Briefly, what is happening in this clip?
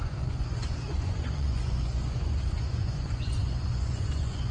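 Outdoor ambience: a steady low rumble with faint insect chirring above it.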